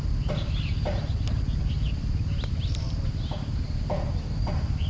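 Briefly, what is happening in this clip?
Outdoor ambience: a steady low rumble of wind on the microphone.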